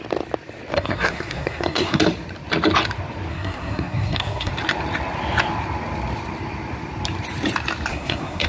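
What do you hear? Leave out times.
Diecast toy vehicles being handled and moved on a wooden tabletop: scattered small clicks, knocks and scrapes.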